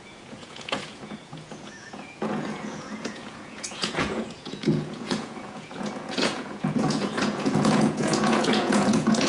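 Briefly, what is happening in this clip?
Wet squelching and rustling as a roe buck's stomach and intestines are pulled by gloved hands from the hanging carcass.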